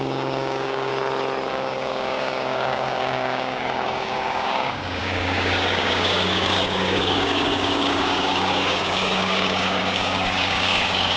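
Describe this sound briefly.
Semi-truck diesel engines running: a steady drone that sinks slowly in pitch.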